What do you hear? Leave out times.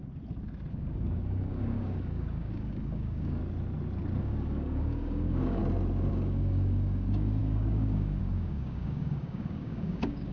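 Suzuki outboard motor running under way on a small boat.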